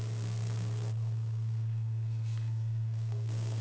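Steady low electrical hum on the sound system, briefly buzzier in the first second and again near the end.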